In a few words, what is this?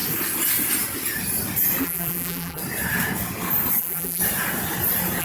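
freight train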